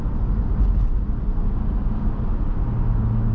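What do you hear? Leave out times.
Truck engine running at a steady cruise, a constant low hum over tyre and road noise.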